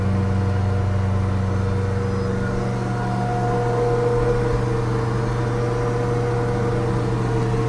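K.O. Lee surface grinder running with a Scotch-Brite deburring wheel on its spindle: a steady motor hum whose tone shifts about two and a half seconds in.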